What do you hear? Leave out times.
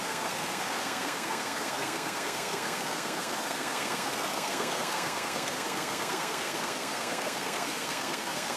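Ornamental garden fountains: many jets, spouts and a cascade pouring and splashing into stone basins, a steady rush of falling water.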